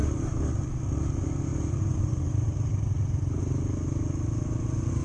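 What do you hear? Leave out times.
Yamaha TT-R125 trail bike's single-cylinder four-stroke engine running at a steady cruise, heard up close from the bike's own onboard camera.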